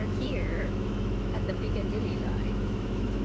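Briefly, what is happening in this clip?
Steady low hum of a London Underground train carriage heard from inside, with faint voices over it.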